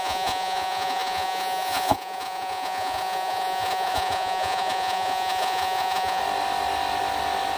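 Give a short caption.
Steady running of a pressure-washer pump jetting water onto a cassette air conditioner's evaporator, with a strong held tone over a spray hiss.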